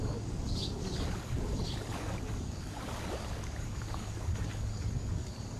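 A few short high begging peeps from little grebe chicks at the nest, about a second and two seconds in, over a steady low rumbling background noise.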